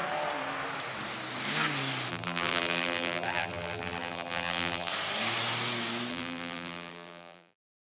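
Rally car engine revving hard as the car drives past, pitch climbing and dropping with the throttle and gear changes. The sound fades out near the end and stops.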